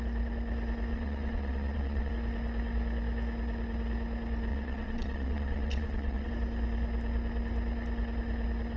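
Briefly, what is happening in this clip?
A motor heard underwater, running steadily: a strong low hum with a constant whine above it. A few faint sharp clicks come now and then.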